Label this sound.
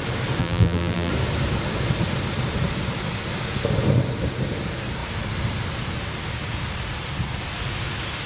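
thunderstorm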